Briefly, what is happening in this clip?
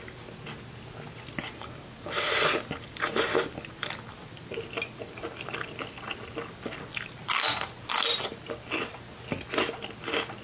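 A person chewing and crunching crisp raw vegetables close to the microphone: a steady run of small crunchy chews.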